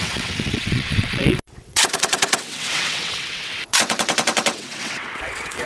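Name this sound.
machine gun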